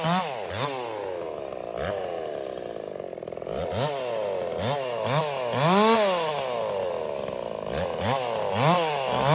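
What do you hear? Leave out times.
Farmertec MS361 kit-built two-stroke chainsaw cutting into a log at full throttle, its note sagging slightly under load and shooting up as the bar breaks through.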